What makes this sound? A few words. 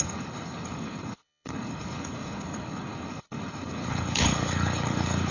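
mouse click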